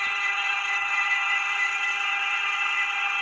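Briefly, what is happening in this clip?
Sound decoder of an Atlas N scale NJ Transit ALP-45DP model locomotive playing its electric-mode running sound through the model's tiny speaker: a steady electric buzzing hum.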